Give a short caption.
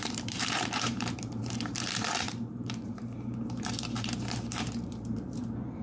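A foil Panini trading-card pack being torn open.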